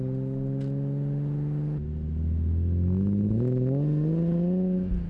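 BMW E46 M3's S54 straight-six, breathing through a six-into-one header, revving up under acceleration: the pitch climbs slowly at first, then faster through the second half, and drops as the throttle closes near the end.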